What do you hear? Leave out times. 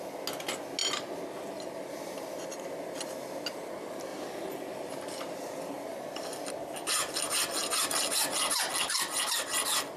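Hand file cutting across the edge of a forged metal hasp clamped in a filing vise, easing a light bevel on the long edge and finial.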